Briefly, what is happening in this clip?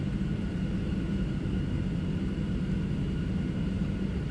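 Cabin noise inside a Boeing 737-700 heard at a window seat near the wing.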